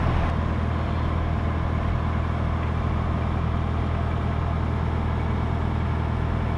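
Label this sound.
crane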